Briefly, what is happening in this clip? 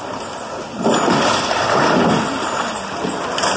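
Rowing eight passing close below.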